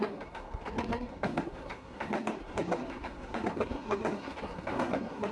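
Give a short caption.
Passenger train passing close by: the diesel locomotive's steady engine drone grows louder as it approaches.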